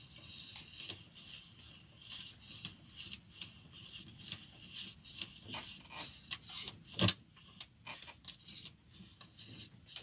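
Handline being hauled in by hand over the side of a small wooden outrigger boat: scattered light clicks and scrapes of line and hands against the hull over a steady low rumble, with one louder knock a little past the middle.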